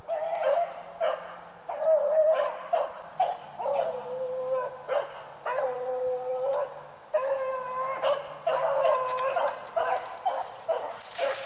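Rabbit hounds baying on a rabbit's trail, a run of drawn-out bawls and shorter yelps, several voices overlapping at different pitches.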